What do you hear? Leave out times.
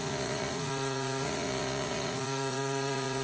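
Two-stroke engine of an Echo SRM string trimmer held at full throttle with a high-pitched whine while the high-speed mixture screw on its HiPA replacement carburetor is turned.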